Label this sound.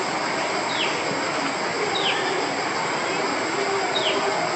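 bird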